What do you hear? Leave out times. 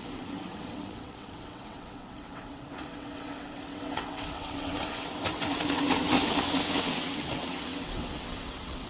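Jet ski engine running steadily, a constant low hum with a hiss over it. It swells louder.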